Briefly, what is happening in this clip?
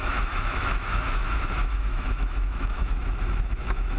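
Steady roar of wind buffeting the microphone and a Rogers Bros street luge's wheels rolling on asphalt at high speed, with a constant hum from the wheels.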